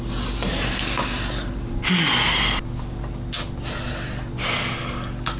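A man's breathy gasps and exhalations, the loudest a short voiced gasp about two seconds in, over a steady low hum.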